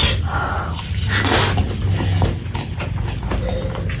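Close-miked hand-eating sounds: fingers squishing and scraping rice across a metal plate, with wet chewing and mouth noises. One sharp, louder noise stands out about one and a half seconds in.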